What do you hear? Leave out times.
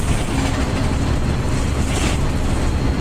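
Inside a moving bus: steady low engine and road rumble as it drives along, with a constant hiss of road and wind noise and a faint steady high whine.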